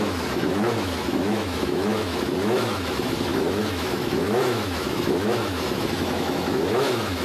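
Reynard Formula 3 car's Spiess-tuned four-cylinder racing engine being blipped over and over, about once a second, each rev rising and falling straight back.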